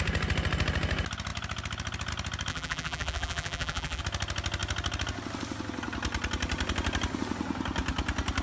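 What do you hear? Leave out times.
Single-cylinder diesel engine of a two-wheel walk-behind tractor running steadily with a rapid chugging beat, under load as the tractor and its loaded trailer are stuck in deep mud.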